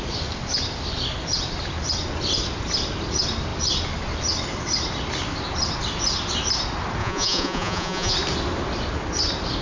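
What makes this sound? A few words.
birds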